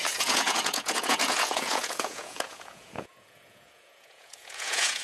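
Aluminium soda cans crushed under a car tyre: a dense run of cracks and crackles for about three seconds that cuts off suddenly. Near the end a bag of M&M's is run over, a swelling crunch with one sharp crack.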